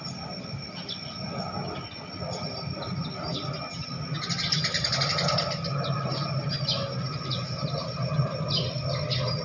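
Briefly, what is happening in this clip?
Eurasian tree sparrows chirping in many short, repeated calls over a steady low background rumble.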